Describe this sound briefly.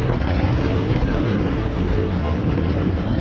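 Steady in-flight noise of a light high-wing propeller aircraft, heard from a camera mounted on the outside of the airframe: a loud, even rush of wind buffeting the microphone, blended with the engine and propeller.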